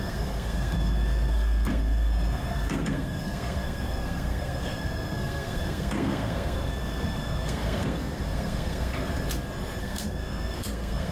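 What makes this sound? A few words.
elevator machinery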